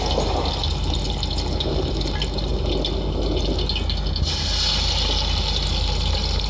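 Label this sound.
frying oil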